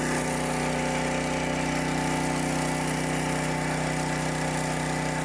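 Small pull-start gasoline engine of a portable fire pump running steadily at raised RPM, pumping pool water out through a fire hose.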